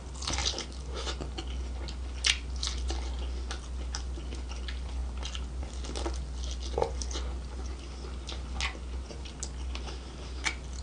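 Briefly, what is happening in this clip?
Close-miked eating of grilled seafood.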